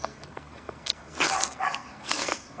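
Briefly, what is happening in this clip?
A person eating rice soaked in spicy hot-pot broth with chopsticks: soft clicks of chopsticks against the bowl and slurping.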